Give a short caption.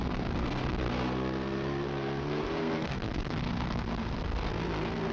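250 cc four-stroke kart engine heard on board, very loud, revving up in repeated rising climbs and dropping back between them as the kart accelerates and slows around the track.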